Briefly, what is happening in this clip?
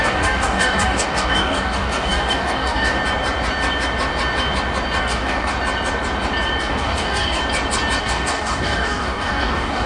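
Canadian National GP38-2 diesel locomotive 4707's EMD two-stroke engine working as it pulls away, with a steady high whine and a fast, even chuffing rhythm; the sound slowly fades as the locomotive moves off. The chuffing is the mark of a locomotive in poor shape.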